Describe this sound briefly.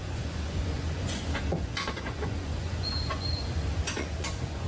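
A handful of light metallic clinks as hand tools meet the rear suspension during an alignment adjustment, over a steady low hum of shop equipment.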